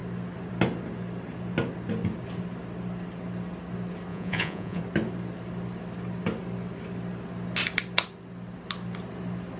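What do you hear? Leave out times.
Steady low hum of a rolled-ice-cream cold plate under handling sounds: scattered clicks and taps of an aluminium soda can and metal spatulas on the steel plate.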